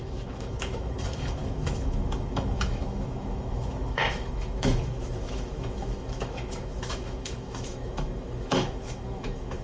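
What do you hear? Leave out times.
Trading cards and packaging handled on a tabletop.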